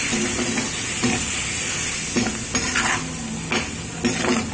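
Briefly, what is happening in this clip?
A spatula stirring and scraping chayote curry, with its ground coconut masala just added, around a pan over the steady hiss of the curry cooking.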